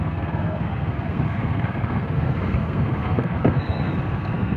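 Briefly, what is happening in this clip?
Riding on a motorbike.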